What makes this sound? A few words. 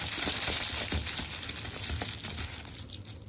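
crinkle toy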